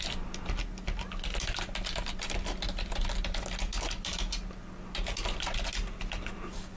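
Typing on a computer keyboard: runs of quick, irregular keystrokes with short pauses between them. A faint, steady low hum runs underneath.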